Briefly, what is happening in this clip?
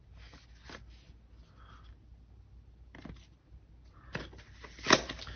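A cardboard knife box being opened and handled: scattered light scrapes, taps and rustles.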